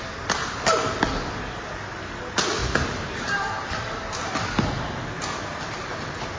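Badminton rally: rackets strike the shuttlecock with sharp cracks several times, mixed with short squeaks of players' shoes on the court. The strikes stop about four and a half seconds in.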